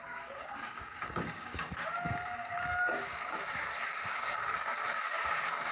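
A metal spatula scrapes and knocks against a metal kadai as chopped onions are stirred in hot mustard oil, over a frying sizzle that grows louder. There is a brief steady whine a little past the middle.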